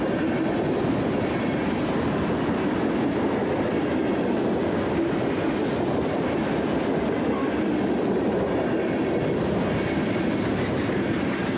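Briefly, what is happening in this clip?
Freight train's tank cars and covered hopper cars rolling past at close range: the steady, loud rumble of steel wheels running on the rails.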